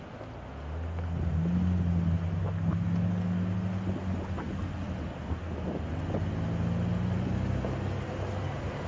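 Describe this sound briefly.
Jeep engine running and revving under load as it crawls over rocks.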